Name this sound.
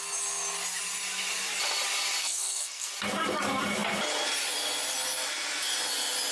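table saw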